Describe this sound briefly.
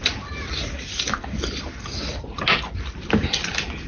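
Mouth noises of eating.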